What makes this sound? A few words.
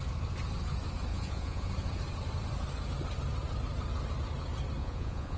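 car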